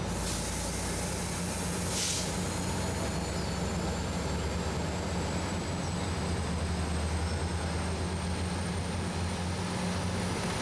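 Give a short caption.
MARC commuter train's bilevel passenger cars rolling past close at speed: a loud, steady rumble and rush of wheels on rail.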